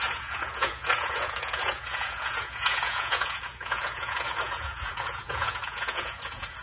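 Thin Bible pages rustling and flicking as they are leafed through one after another, faint and continuous with small sharp flicks, the thin pages tending to stick together.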